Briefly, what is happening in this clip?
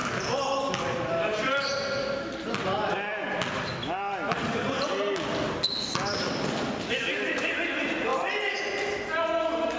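Basketball game in a gym: a ball dribbled and bouncing on the hardwood floor, with many short strikes, while players' voices carry on over it, echoing in the large hall.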